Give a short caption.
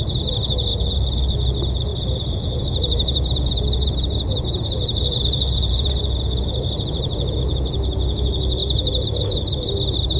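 Steady chorus of insects: a continuous shrill buzz with a fine pulsing texture, over a low rumble of background noise.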